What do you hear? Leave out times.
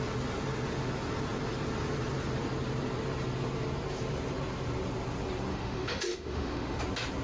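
Wahl Bravura electric pet clipper with its 5-in-1 blade set to #40, running with a steady motor hum while it shaves the fur between a dog's paw pads.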